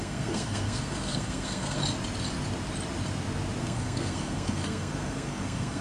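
Wire whisk stirring dry flour and cocoa powder in a glass bowl: faint scratchy scraping and light ticks of the wires against the glass, with one sharp click near the end.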